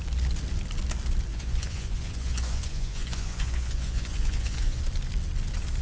내리는雪＿overnight snowfall
Winter 2020/21